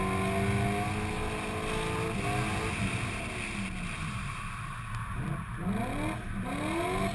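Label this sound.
car engine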